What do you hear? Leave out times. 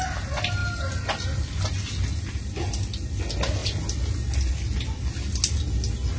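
Water splashing and dripping as a small dog is scrubbed by hand on a wet concrete floor, with scattered short wet slaps.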